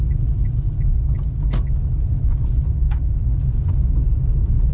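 Daihatsu Mira Cocoa kei car on the move: a steady low rumble of road and engine noise, with faint light ticks and one sharper click a little over a second in.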